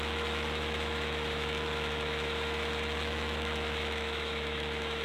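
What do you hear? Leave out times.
Small engine running steadily, close and loud.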